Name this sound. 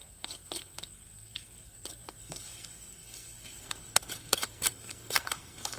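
cutlery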